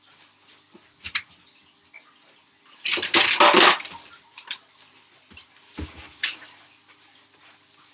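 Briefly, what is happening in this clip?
Someone rummaging for bagged items.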